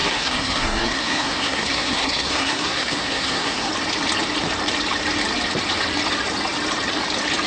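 Water running steadily through clear vinyl hoses into a plastic bin in an aquaponics system, with a faint steady hum underneath.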